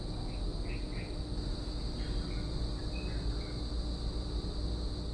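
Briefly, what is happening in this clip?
Steady high-pitched drone of crickets.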